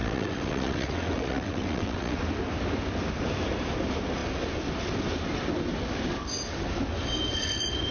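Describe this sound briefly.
Freight cars rolling past on the rails: a steady, loud rumble of steel wheels on track.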